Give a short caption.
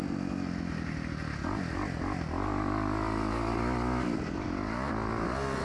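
Motocross dirt bike engine racing around the track, revving up and falling back again and again as the throttle opens and closes.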